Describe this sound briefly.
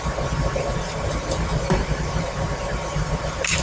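Steady faint room hum with a few sharp taps of small tools or objects on a tabletop.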